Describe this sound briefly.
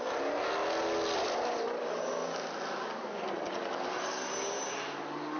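Mirage volcano show erupting.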